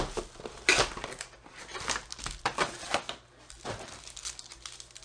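Panini trading-card box being opened by hand and its foil-wrapped card packs taken out and handled: cardboard scraping and foil wrappers crinkling in a string of short, irregular rustles.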